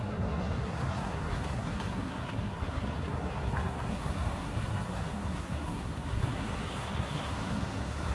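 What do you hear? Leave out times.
Road traffic moving through a roundabout: cars and vans passing with a steady rumble of engines and tyres.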